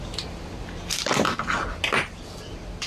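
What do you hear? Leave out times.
Small-parts handling.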